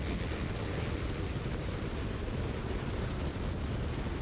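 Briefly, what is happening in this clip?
Suzuki motorcycle at high speed, wind blasting the microphone over a steady engine drone.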